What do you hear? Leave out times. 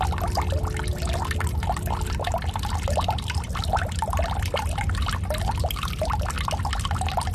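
Raindrops falling into a shallow puddle: a dense patter of small drips and plops on the water.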